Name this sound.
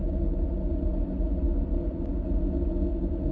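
rumble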